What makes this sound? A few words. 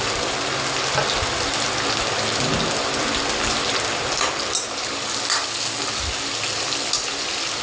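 frying food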